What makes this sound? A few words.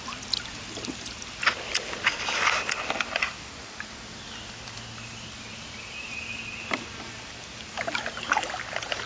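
kayak paddle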